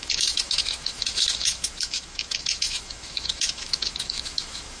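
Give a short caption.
Computer keyboard typing: quick runs of key clicks in several bursts, with short pauses between them, over a faint steady low hum.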